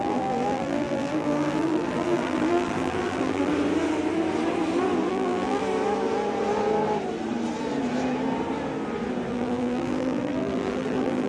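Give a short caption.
A pack of dwarf race cars running laps on a dirt oval, several motorcycle-derived engines overlapping and rising and falling in pitch as the cars lift and accelerate through the turn. The sound swells later on as cars come past close.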